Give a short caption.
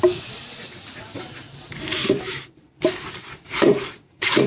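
Wooden pestle pounding fresh papaya leaves in a mortar.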